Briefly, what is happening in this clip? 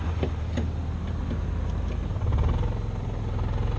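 The engines of an electrofishing boat running steadily: the generator that powers the shocking booms and the outboard motor, a continuous low mechanical hum, with a few light clicks and knocks on top.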